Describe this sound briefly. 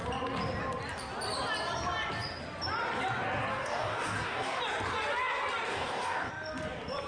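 A basketball bouncing on a hardwood gym floor during live play, under many overlapping voices of players and spectators, all echoing in a large gym.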